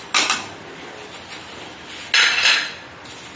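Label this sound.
spatula on wok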